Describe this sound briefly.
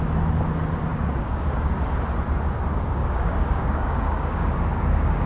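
Road traffic noise.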